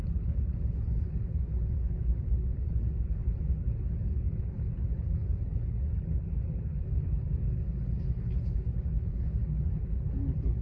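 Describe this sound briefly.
Steady low rumble of a city bus's engine and tyres heard from inside the cabin while driving.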